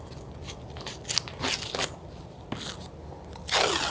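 Blue painter's tape being pulled off the roll in several short rasping rips, then one longer, louder strip pulled off a little under four seconds in.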